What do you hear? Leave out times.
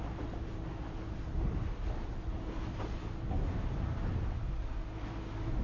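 A small boat running under motor across choppy open water, with a steady engine hum and wind buffeting the microphone.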